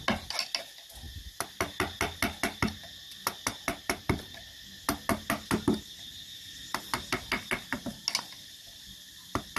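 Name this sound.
wood chisel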